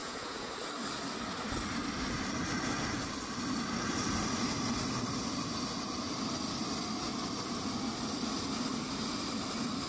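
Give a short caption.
Air-rescue helicopter's turbine engines starting up on the ground: a whine that rises slowly in pitch and grows steadily louder as the engines spool up and the rotor runs up.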